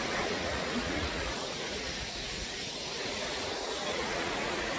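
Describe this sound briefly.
Waterfall cascading down a rock face.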